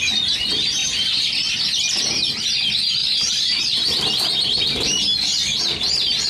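Several caged canaries singing and chirping together: a continuous, busy chorus of quick high warbles and trills that overlap without a break.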